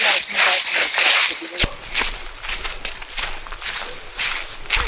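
Footsteps walking through dry fallen leaves on a forest trail, a step roughly every half second. About two seconds in, a low rumble comes in and the steps get louder.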